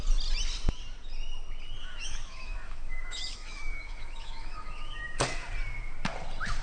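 Bush birds chirping and calling, with a sharp crack about five and a half seconds in and a softer one a little under a second later; the first is a compound bow being shot.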